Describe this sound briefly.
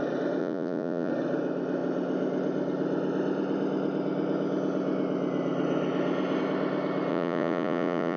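Remote-controlled scale MAN 8x8 dump truck driving, giving a steady diesel-like engine drone that rises and falls slightly in pitch as it moves.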